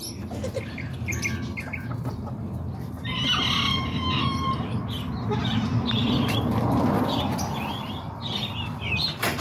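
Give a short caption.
Bird calls several times over a low rumble and rustling, with a few sharp knocks.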